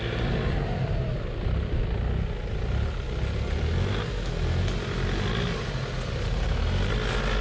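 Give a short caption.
Nissan Patrol Y61's ZD30 3.0-litre four-cylinder turbo-diesel engine working under load, revving up and falling back again and again as the truck climbs over rough ground.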